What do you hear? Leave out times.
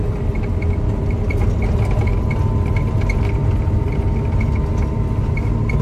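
Snow-removal motor grader's diesel engine running under load, heard from inside the cab. Its pitch shifts up and down several times, with a fast, regular ticking over it.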